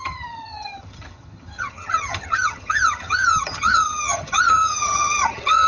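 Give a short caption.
Puppies crying and whining: a long run of short, high, rising-and-falling cries, one after another.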